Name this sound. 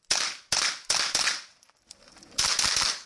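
gunfire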